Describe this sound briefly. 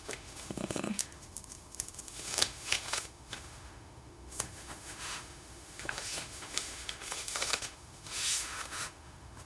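Sticker sheets and paper rustling and crinkling as stickers are peeled from their backing and pressed onto notebook pages, with scattered light taps and clicks.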